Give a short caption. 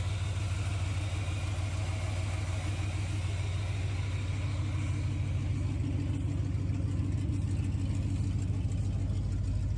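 Chevrolet 454 big-block V8 idling loudly and steadily on open headers, with no exhaust pipes or mufflers fitted yet.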